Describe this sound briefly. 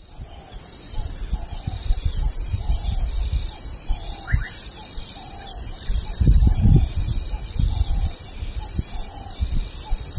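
Bush ambience: insects shrill steadily in two high, pulsing bands.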